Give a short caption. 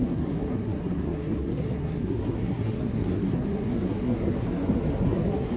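Heavy surf on a sand beach: a steady low roar of waves breaking, with no single crash standing out.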